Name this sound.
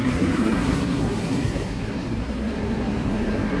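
engine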